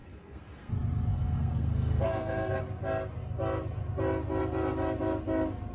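CSX diesel locomotive passing close with its engine running loud, sounding its air horn as a chord of several notes: three shorter blasts and then a long one. The engine rumble carries on after the horn stops.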